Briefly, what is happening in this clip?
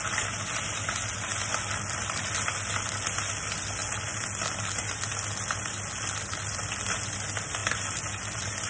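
Pork pieces sizzling steadily in hot oil in a stainless steel wok, with a few sharp taps as chopsticks turn the meat. A steady low hum runs underneath.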